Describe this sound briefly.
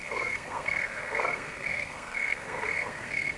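A chorus of pond frogs calling, many short croaks overlapping, with crickets chirping in a steady, even pulse above them.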